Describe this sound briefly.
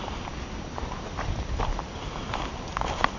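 A hiker's footsteps on a dirt forest trail scattered with dry leaves: irregular soft crunches and thuds.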